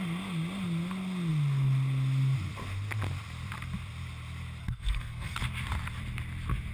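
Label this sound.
jet ski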